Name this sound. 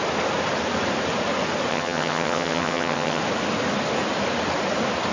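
stream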